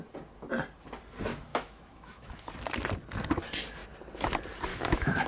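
Irregular rustling, crinkling and knocks of handling noise close to the microphone as the camera is picked up and moved.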